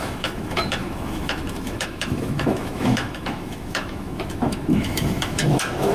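Sharp, irregular metal clicks and ticks, a few a second, from a hand tool working the bolts of a bicycle disc brake caliper as they are tightened.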